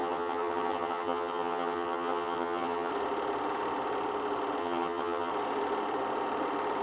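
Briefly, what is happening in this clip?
8mm film projector running steadily in a small room, its motor and film transport making an even mechanical noise.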